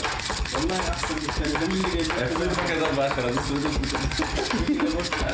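Handheld battery milk frother whipping instant coffee into a thick paste in a glass mug. Its small motor whirs with a wavering pitch while the whisk rattles rapidly against the glass.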